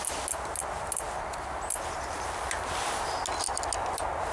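A spanner clicking against a Brompton's rear axle nut as it is worked loose and refitted on the nut, about a dozen small, sharp metallic clicks at irregular intervals over a faint steady background hiss.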